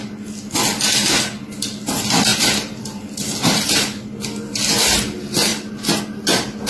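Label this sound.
knife cutting cake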